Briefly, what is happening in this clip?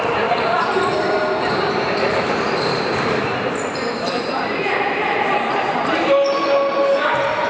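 Sounds of a basketball game in a reverberant sports hall: the ball bouncing on the court, sneakers squeaking in short sweeps, and players and spectators calling out.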